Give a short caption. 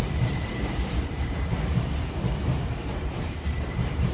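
Nagoya Municipal Subway N3000-series train pulling out of a station: its Toyo Denki IGBT VVVF inverter gives a whine that rises in pitch as the train accelerates, over a growing rumble of wheels on rail.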